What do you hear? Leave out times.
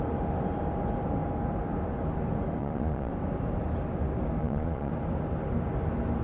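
Steady ambient rumble with a constant mid-pitched hum running through it, unchanging in level, with a few faint short high squeaks now and then.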